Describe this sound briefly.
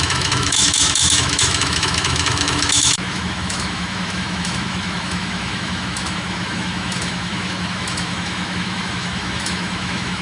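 Homemade magnet engine rig running on its DC electric motors.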